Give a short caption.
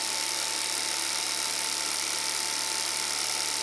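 Home-movie film projector running: a steady mechanical whir with a constant low hum and a thin steady whine, unchanging throughout.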